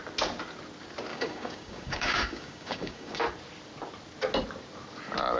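Scattered footsteps and light knocks, roughly one every half second to second, with a louder knock about two seconds in.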